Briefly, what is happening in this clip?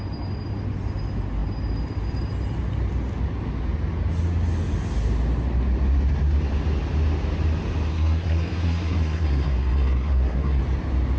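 City street traffic noise.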